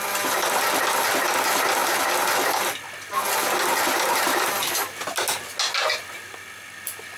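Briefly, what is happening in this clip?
Industrial leather sewing machine stitching a boot upper along its elastic gusset, running steadily with short pauses.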